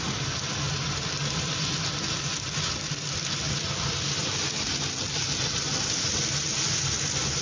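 Chopped onions sizzling in oil in a karahi as they are stirred with a spatula, over a steady low hum.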